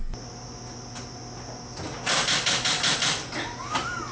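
A low thump, then a Ford Mustang's starter solenoid clicking rapidly, about seven clicks in a second, as the key is turned without the engine cranking: the sign of a dead battery.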